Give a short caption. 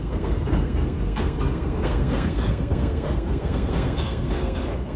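New York City subway (Z) train pulling into a station.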